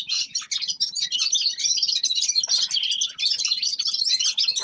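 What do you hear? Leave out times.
Small caged finches singing and twittering: a dense, unbroken run of quick high-pitched chirps and warbled phrases.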